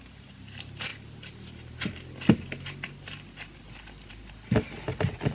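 Yellow butter slime being stretched and squished by hand, giving faint sticky clicks and crackles, a few apart at first and a quicker run of them near the end.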